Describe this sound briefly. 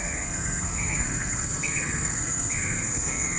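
Rainforest ambience: a steady high-pitched insect drone.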